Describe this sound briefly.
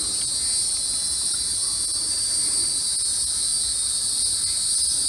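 Insect chorus: a steady, high-pitched shrilling drone in several layers, unbroken throughout.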